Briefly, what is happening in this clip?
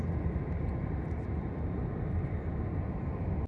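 Steady road noise of a car travelling at speed, heard from inside the car: a low tyre and engine rumble with wind hiss.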